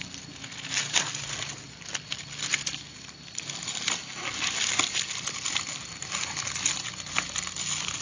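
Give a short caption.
Plastic grafting tape crinkling and crackling as it is stretched and wrapped around a seedling's graft joint.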